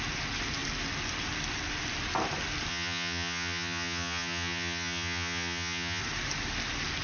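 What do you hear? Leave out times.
Minced beef sizzling steadily as it fries in oil in a non-stick pan.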